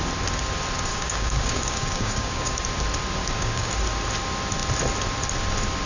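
Computer keyboard typing: short, irregular keystrokes as a few characters are changed.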